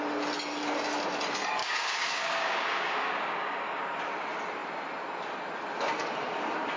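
Hydraulic guillotine shear cutting long steel plate: a steady hum stops with a sharp clank about one and a half seconds in. A loud, even metallic rush follows, with scattered knocks and clanks.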